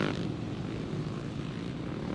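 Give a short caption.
Motocross dirt bike engines running on a dirt track.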